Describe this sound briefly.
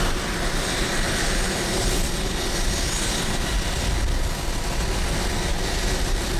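EA-18G Growler's twin General Electric F414 turbofan engines idling on the ground, canopy open: a loud, steady jet noise with a faint high whine.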